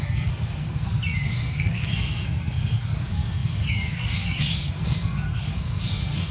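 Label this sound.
bird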